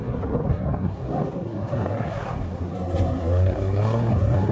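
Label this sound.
race truck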